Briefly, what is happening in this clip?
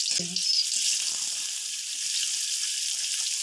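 Garlic, ginger and onion sizzling in hot oil in a wok.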